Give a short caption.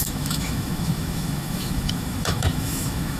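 Metal dissecting instruments clicking as they are handled: about eight short, sharp clicks, several in quick pairs, over a faint low hum.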